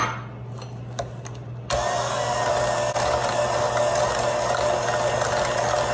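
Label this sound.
hand mixer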